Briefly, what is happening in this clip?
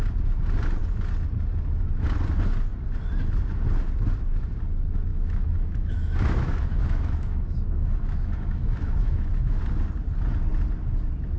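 Airbus A350-900 cabin noise during the landing rollout, heard from a seat over the wing.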